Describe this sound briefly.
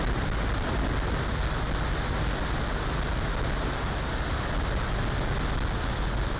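Heavy wind rush on a camera riding a moving motorcycle at road speed.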